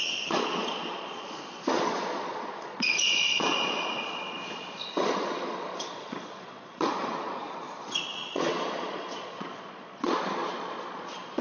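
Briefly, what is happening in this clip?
Tennis ball struck by rackets in a backhand rally.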